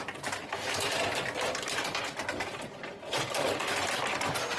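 Rod hockey table in play: rapid, irregular clicking and clattering from the rods and the spinning plastic players, easing off briefly a little past the middle.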